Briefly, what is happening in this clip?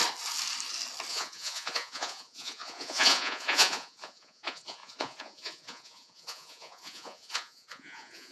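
A box of baseball cards being opened by hand.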